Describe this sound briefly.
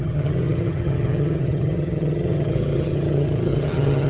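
Aprilia Tuono V4 Factory's V4 engine heard onboard, pulling up through the revs and falling back again and again, with the revs dropping sharply several times as the throttle is closed.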